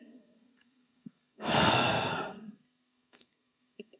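A single audible breath by the man speaking, lasting about a second, in a near-silent pause in his speech. A faint click follows near the end.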